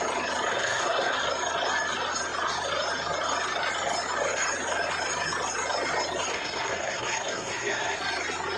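Truck-mounted borewell drilling rig and its air compressor running steadily while drilling: a dense, even mechanical noise with a thin high whine over it.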